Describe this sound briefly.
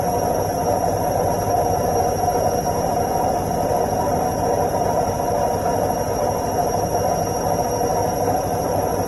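Front-loading washing machine spinning its drum: a steady whirring rumble with a thin high whine over it.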